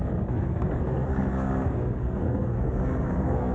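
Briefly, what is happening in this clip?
Motorcycle engine with an aftermarket exhaust, heard onboard while riding: the engine note climbs in pitch under acceleration and drops back several times, as with gear changes and easing off.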